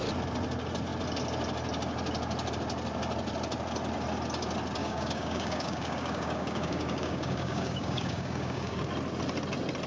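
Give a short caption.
Military vehicles driving along a dirt track: a WWII jeep's engine with more vehicles following.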